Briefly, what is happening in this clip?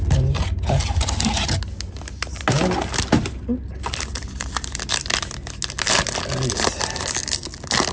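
Trading card packs being torn open and their wrappers crinkled: a run of rips and rustling.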